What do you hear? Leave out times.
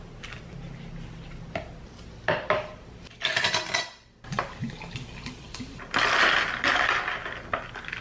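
Kitchen handling sounds: tongs and dishes clicking and clinking, and parchment paper crinkling, in several short clusters.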